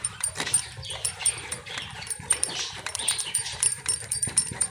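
Homemade paneer being grated on a steel box grater over a steel plate: repeated rasping strokes, about two to three a second, with light metallic scraping of the grater on the plate.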